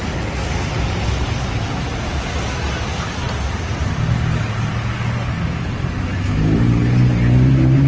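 Steady hiss of rain and city street noise, with a low engine hum from a nearby motor vehicle coming in about four seconds in and growing louder from about six seconds on.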